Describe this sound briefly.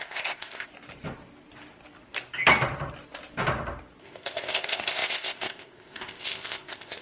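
Powdered hot pot soup base being shaken out of its packet into a stainless steel pot, with irregular rustling bursts.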